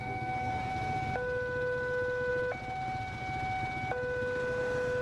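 Indonesian railway level-crossing warning siren sounding a two-tone alternating high-low pattern, switching about every one and a half seconds, warning that a train is approaching. Low engine rumble from waiting traffic underneath.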